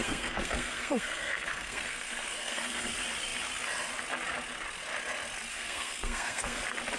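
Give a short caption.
Mountain bike rolling down a dirt trail: a steady rush of tyre and wind noise, with knocks and rattles over rough ground.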